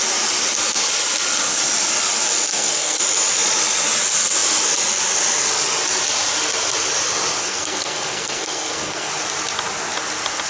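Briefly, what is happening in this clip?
N-gauge model train of the Keikyu 2100 series running on track: a high motor and wheel hiss with many sharp clicks of the wheels over rail joints, growing louder as it passes close and fading again.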